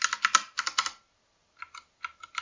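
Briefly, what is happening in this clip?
Typing on a Ducky One 2 SF mechanical keyboard with Cherry MX Brown tactile switches.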